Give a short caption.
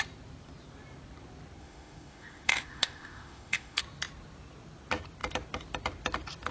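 Small cylindrical Happy Meal toy figures tapped and clacked against the tabletop and each other as they are moved by hand.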